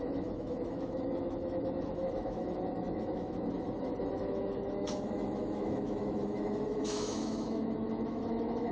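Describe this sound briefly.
Electric railcar ABe 4/4 641 running on the track, heard from its driving cab.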